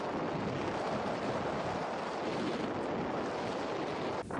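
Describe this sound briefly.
Steady rush of wind buffeting an action camera's microphone as a snowboard ploughs through deep powder snow.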